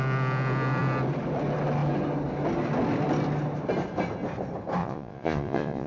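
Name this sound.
train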